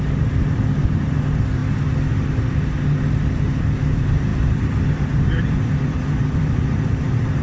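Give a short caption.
An engine running steadily at a constant speed, a low, even drone with fixed tones that does not change.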